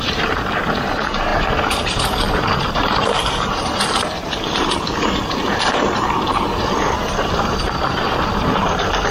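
Ragley Big Wig mountain bike riding fast down a leaf-covered dirt trail: tyres rolling over leaves and dirt, with frequent short clicks and rattles from the bike over bumps and a steady low rumble of wind on the microphone.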